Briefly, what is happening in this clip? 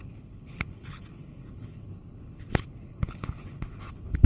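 Low road and engine rumble heard from inside a moving car's cabin, with scattered sharp clicks and knocks.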